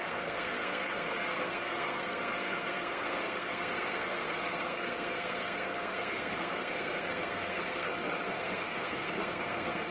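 Milling machine taking a cut in metal under flood coolant: the spindle runs and the cutter chews steadily through the workpiece, flinging chips, with a low hum coming up in the second half.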